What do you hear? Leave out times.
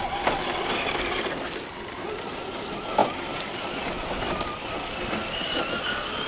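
Electric drive motor and gearbox of a 1/10-scale RC crawler truck whining as it creeps through grass and leaf litter.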